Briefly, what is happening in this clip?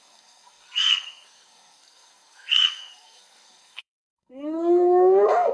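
Spotted hyena whooping.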